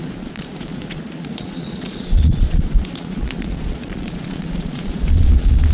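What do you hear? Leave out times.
Rain dripping and pattering in woodland.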